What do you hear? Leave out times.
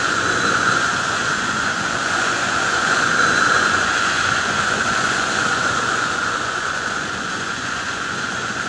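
Steady rush of wind over the microphone of a sportbike ridden at speed.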